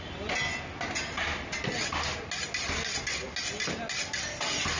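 Butcher's cleaver striking repeatedly at a slab of beef on a wooden stump block: a quick, uneven run of sharp chops and metallic clinks, several a second.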